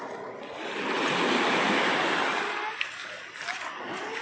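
Small waves washing onto the shore, swelling and falling back, with a brief click about three seconds in.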